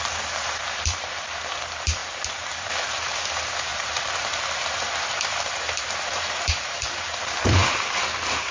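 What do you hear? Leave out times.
Beef and seaweed sizzling in a nonstick wok as they are stir-fried, with tongs and a silicone spatula scraping and clicking against the pan.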